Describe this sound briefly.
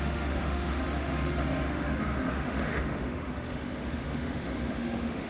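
Passenger train in motion: a steady low rumble with even rolling noise.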